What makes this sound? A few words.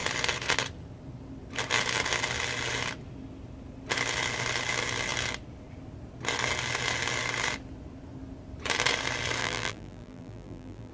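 welder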